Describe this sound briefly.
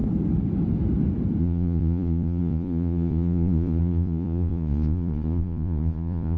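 Steady low rumble in the cabin of a Boeing 737-800 rolling along the runway and taxiway after landing.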